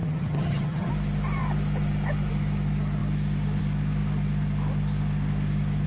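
Several faint, short, high squeaks from week-old white Swiss Shepherd puppies over a loud steady low hum from a machine.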